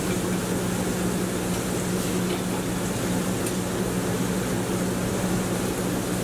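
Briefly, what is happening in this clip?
Vegetables sizzling in aluminium sauté pans over gas burners, a steady frying hiss, under a constant low hum, with an occasional faint knock of a pan or utensil.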